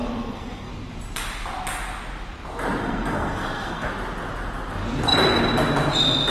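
Table tennis ball clicking off the table and bats: a few single taps early on, then from about five seconds in the quick, sharp, ringing hits of a rally.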